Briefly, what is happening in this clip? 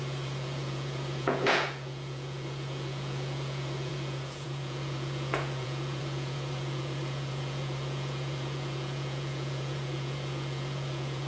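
Steady low hum.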